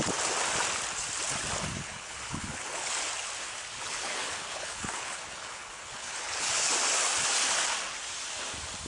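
Small waves breaking and washing up a gravelly sand beach, with a loud surge at the very start and another long hissing wash about seven seconds in. Wind rumbles on the microphone now and then.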